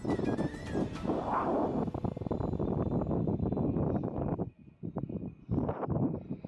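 Wind buffeting the microphone, a dense rumbling rush for about five seconds that then drops away and comes back in short, uneven gusts.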